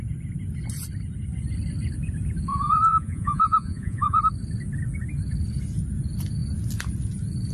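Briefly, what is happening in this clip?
Short, high calls that rise and fall in pitch.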